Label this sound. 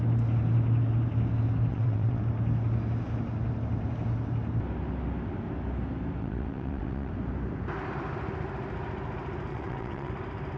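ambient noise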